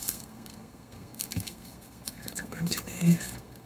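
Rustling of paper embellishment pieces being handled, with soft whispered muttering. The loudest moment is a brief low voiced sound near the end.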